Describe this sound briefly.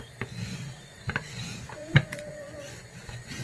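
Wooden rolling pin rolling out pizza dough on a silicone baking mat: a soft, uneven rubbing rumble with a few light knocks.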